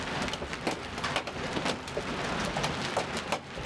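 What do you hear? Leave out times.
Small hail and rain pelting pavement and nearby surfaces: a dense, steady patter of countless small hits.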